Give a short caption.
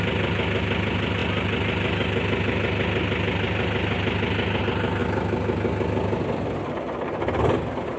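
Mahindra Arjun Novo 605 tractor's four-cylinder diesel engine idling steadily.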